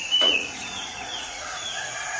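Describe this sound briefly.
Village morning birdsong: several small songbirds chirping and calling in quick trills and sharp single notes, with roosters crowing among them. A steady high-pitched drone runs underneath.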